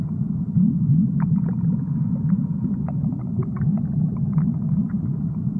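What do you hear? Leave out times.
Steady low underwater rumble of an aquarium water ambience, flecked with faint scattered clicks.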